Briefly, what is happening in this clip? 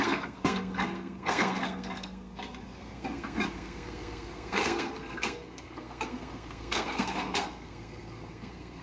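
Hitachi excavator's diesel engine running as its log grapple works, with repeated irregular wooden knocks and clunks as rubber-wood logs are gripped, dropped and shifted on the truck bed.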